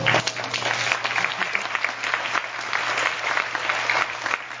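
Audience applauding: many people clapping together in a dense, steady run of claps.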